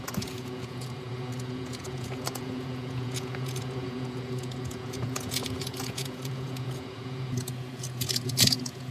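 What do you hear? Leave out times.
Hand-stitching leather: faint clicks and rustles of the needles, with several short rasps as the thread is drawn tight through the strap, over a low steady hum.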